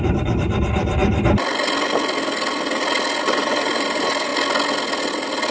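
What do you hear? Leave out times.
Flat hand file rasping over a brass sprinkler hose nozzle from a 1930s Rain King, in repeated strokes with a few brief breaks.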